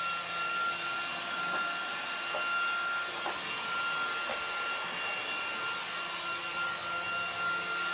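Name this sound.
air blower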